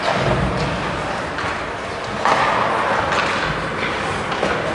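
Sounds of ice hockey play: sticks and puck clacking and skates on the ice, with player voices, and one loud sharp knock about halfway through.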